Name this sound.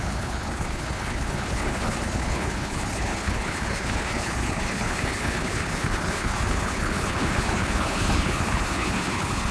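bus engine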